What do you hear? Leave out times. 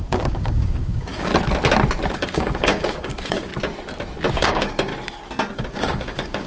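Horse flies buzzing around, over the clicks and metal knocks of a two-burner propane camp stove being set up: a propane cylinder fitted.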